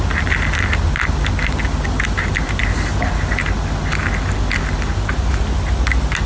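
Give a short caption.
A paintbrush stirring watery paint in the well of a plastic palette: faint, irregular little clicks and scratches of the bristles and handle against the plastic.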